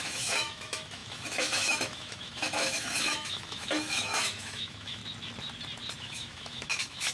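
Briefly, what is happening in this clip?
Steady rain pattering.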